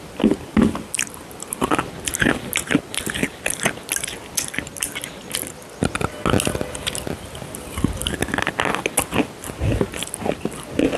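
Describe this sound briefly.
Close-miked biting and chewing of a slate pencil bar: irregular sharp crunches and gritty chewing of the brittle slate.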